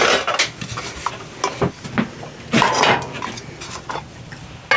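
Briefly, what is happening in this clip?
Aluminium pots clanking and whole eggs knocking as they are set into a pot, a run of uneven knocks and taps.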